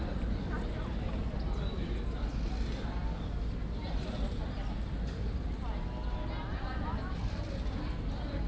小小福, National Taiwan University - At the university
At the university, Bicycle sound, Footsteps
Taipei City, Taiwan